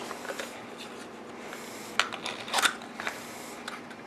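Handling noise from unpacking a board-game miniature: a few short clicks and rustles of its packaging, the strongest a little after two and a half seconds in.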